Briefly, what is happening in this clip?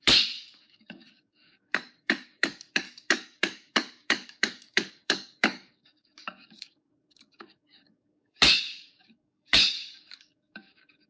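Forged tomahawk chopping into an upright 2x4, a string of sharp wood-chopping cracks.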